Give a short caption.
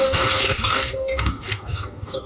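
A small plastic bag crinkling in the hand as dried herbs are pinched out and crumbled between the fingers into a ceramic bowl.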